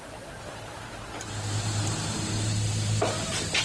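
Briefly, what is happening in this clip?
A few sharp clicks.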